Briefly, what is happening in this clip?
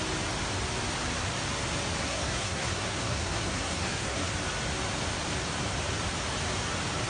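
Steady rushing of the Rain Vortex, a tall indoor waterfall pouring down into its pool, with a faint murmur of distant voices.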